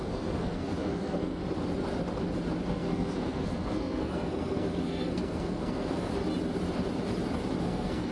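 Toei Asakusa Line 5300 series electric train running at steady speed, heard from inside the car: a continuous rumble of wheels on rail with a constant low hum.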